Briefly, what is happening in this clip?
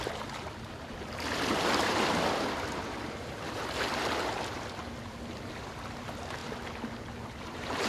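Outdoor riverbank ambience.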